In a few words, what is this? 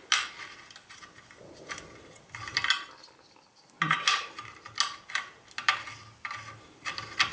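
saw stand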